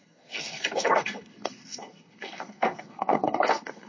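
Pages and cover of a hardcover picture book being handled and turned: several bursts of paper rustling and sliding, with a few light taps.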